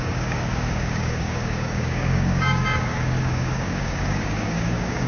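City traffic: a steady low engine drone from passing vehicles, with a brief two-part toot about two and a half seconds in.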